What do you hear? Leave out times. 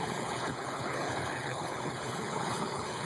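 1990 Mazda Miata's 1.6-litre twin-cam four-cylinder engine idling roughly, heard up close in the open engine bay. The owner says the idle speed is at spec while the engine rocks back and forth, and suspects a possible crankshaft problem.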